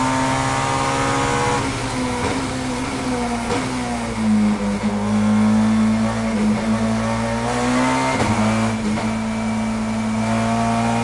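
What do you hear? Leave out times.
In-car sound of a BMW 320i STW E36 race car's naturally aspirated 2.0-litre four-cylinder engine with individual throttle bodies, revving hard and climbing through the gears, its pitch dropping sharply at each upshift.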